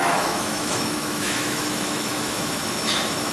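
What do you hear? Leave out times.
Automatic pallet change on a GF AgieCharmilles HPM 1000U milling machine: a steady machine hum with several bursts of hissing and a few sharp clunks as the pallet is moved and clamped.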